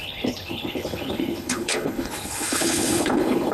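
Scattered metal clicks and clacks from hand-pumping the fuel system of a stopped Fuller & Johnson hit-and-miss engine to prime it, the loudest a sharp double click a little under two seconds in. A short hiss follows for about a second before another click.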